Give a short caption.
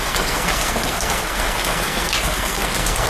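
Steady rain falling: an even hiss with scattered sharper ticks of individual drops, a couple of them louder.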